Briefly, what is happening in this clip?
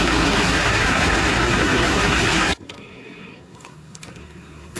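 Outdoor ambient noise on a handheld recording.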